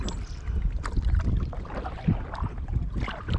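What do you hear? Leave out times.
Kayak paddle strokes dipping and swishing through calm water, one after another at an uneven pace.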